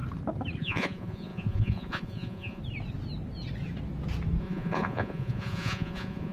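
Chickens calling, with many short, high, falling chirps repeating throughout, and a few sharp knocks, the loudest about four and a half seconds in.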